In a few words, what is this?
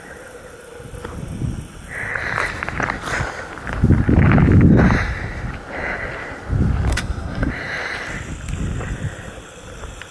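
wind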